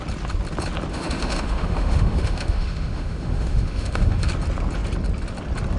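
Fat tyres of an electric bike rolling over a dirt trail thick with dry fallen leaves, with crunching and scattered rattling knocks as it bounces over bumps. Wind rumbles on the microphone throughout.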